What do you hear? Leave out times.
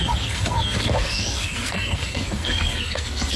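Birds chirping in many short, repeated high notes over a steady low rumble.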